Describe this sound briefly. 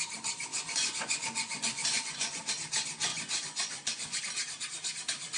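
Hacksaw cutting off the protruding ends of 6mm roofing bolts held in a bench vise, with quick, even back-and-forth strokes.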